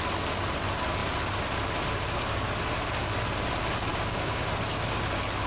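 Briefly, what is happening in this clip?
Steady rain falling on a patio garden's plants and pots, an even hiss of many drops, over a low steady rumble.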